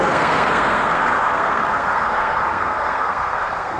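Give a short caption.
Road-vehicle noise.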